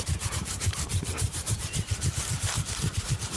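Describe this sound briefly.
A hand scratching a wolfdog's belly fur close to the microphone.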